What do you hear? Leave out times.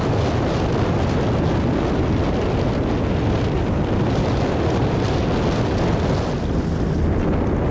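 Wind buffeting the camera microphone: a loud, steady noise, heaviest at the low end, with no let-up.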